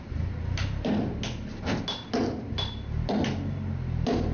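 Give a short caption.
Hammer striking steel wedges set in drilled holes in a granite slab to split it: a long run of sharp metallic blows at an irregular pace. Under the blows an engine runs, its pitch rising and falling again and again.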